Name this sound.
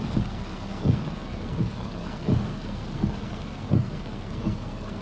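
windshield wiper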